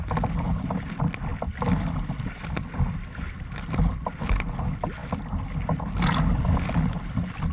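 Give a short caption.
Choppy water slapping and splashing against a kayak's bow as it moves through waves, with a low rumble of wind on the microphone.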